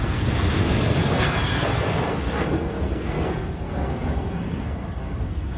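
Twin-engine jet airliner taking off at full thrust: a heavy engine rumble with a faint whine on top, loudest about a second in, then fading as the plane climbs away.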